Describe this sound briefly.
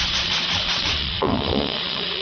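Hand wet sanding of a car's painted boot lid: abrasive paper rubbing over the wet panel.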